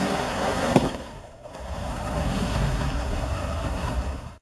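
Car engine running low and steady, with a sharp knock about half a second in, then the engine speed rising and falling as the car pulls forward.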